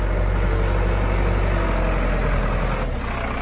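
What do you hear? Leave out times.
Bull SD76 backhoe loader's diesel engine running and revving up and easing off several times as the machine drives and raises its loaded front bucket.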